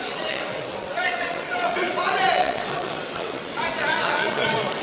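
People's voices calling out and talking across a large sports hall, over a steady background hum of the crowd.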